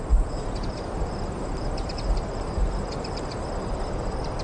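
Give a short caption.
Crickets chirping in a steady pulsing rhythm, high in pitch, over a steady low hum of distant road traffic, with scattered short low thumps.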